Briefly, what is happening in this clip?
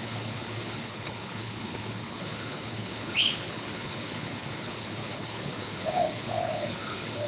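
Wild birds calling outdoors.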